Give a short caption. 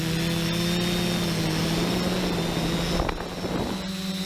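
Quadcopter's four brushless motors (SunnySky X2212 980 kV) spinning 10-inch APC props, heard from the onboard camera as a steady hum with a high whine, the pitch shifting slightly with throttle.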